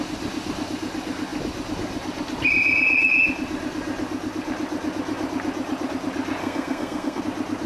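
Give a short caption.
A standing 719-series electric train humming at the platform, a steady low hum with a fast even pulse.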